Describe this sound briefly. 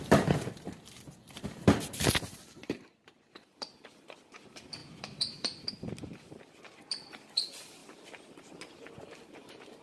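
Cardboard boxes being bumped and shifted.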